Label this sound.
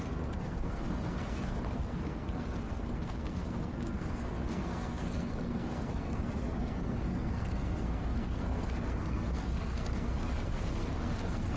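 tugboat engine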